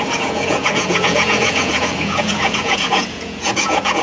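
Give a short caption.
Hand file rasping back and forth on the black steel wire of a handmade fishing hook in quick, continuous strokes.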